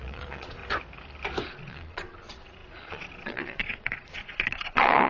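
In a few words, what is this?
impacts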